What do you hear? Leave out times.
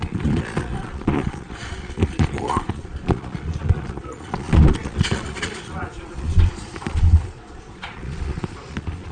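Indistinct talk in a room with irregular knocks and thumps.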